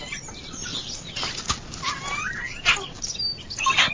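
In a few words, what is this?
monkey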